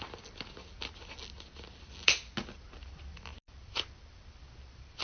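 Scissors cutting through a soft foam squishy toy, then the foam pulled apart: faint cutting and tearing with a few sharp clicks, the loudest about two seconds in.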